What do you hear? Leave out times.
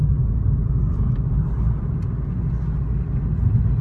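Car driving, heard from inside the cabin: a steady low rumble of engine and road noise.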